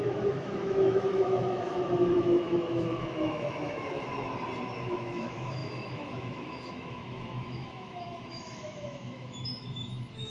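Sydney Trains Waratah (A set) double-deck electric train pulling into the platform and slowing to a stop. Its traction motors whine in several tones that fall steadily in pitch as it slows, over a rumble of wheels on rail, loudest in the first few seconds.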